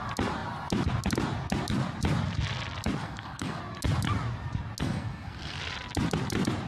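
Aerial firework shells bursting overhead: a rapid run of sharp bangs, many coming in quick clusters, with a short lull about four and a half seconds in before another cluster.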